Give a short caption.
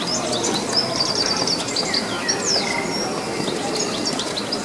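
Small birds chirping and twittering: many short, high calls.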